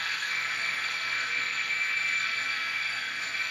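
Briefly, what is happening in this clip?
Diesel locomotive engine sound played by ESU sound decoders in N-scale GP39-2 and SD40-2 model locomotives through their tiny speakers: a steady, thin, high-pitched engine drone as the locomotives pull a freight train.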